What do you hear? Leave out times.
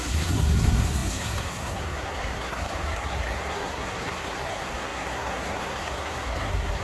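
Heavy thunderstorm rain pouring down with a low rumble underneath.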